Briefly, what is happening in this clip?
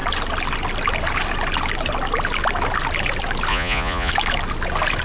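A shallow stream running and trickling steadily, with a constant patter of small gurgles.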